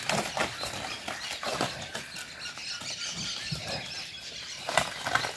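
Cows licking and eating salt from a trough, with hooves shifting: faint scattered knocks and scuffs, a few louder ones from about four and a half seconds in.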